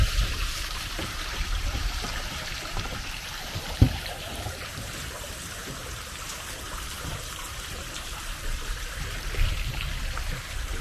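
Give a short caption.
Seawater lapping and trickling beneath a wooden plank pier, a steady wash of water sound broken by a few dull low thuds.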